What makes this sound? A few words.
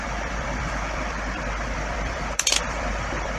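background noise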